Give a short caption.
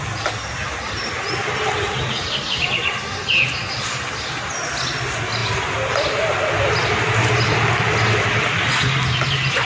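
Outdoor ambience: small birds chirping in short calls now and then over a steady low hum.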